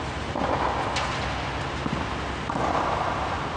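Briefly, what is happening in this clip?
Tennis ball struck by rackets in a rally, with lighter ball bounces on clay between.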